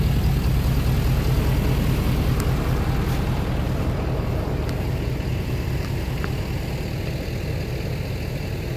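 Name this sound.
vehicle engine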